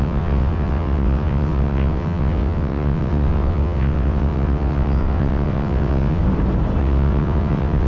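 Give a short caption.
Night city street ambience.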